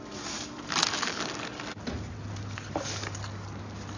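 Thin plastic shopping bags rustling and crinkling in irregular bursts as purchases are bagged and carried. A low steady hum starts about halfway through.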